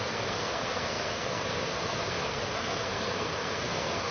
猴洞坑瀑布, 礁溪鄉白雲村, Jiaoxi Township - Waterfalls
Waterfalls
Zoom H2n MS+ XY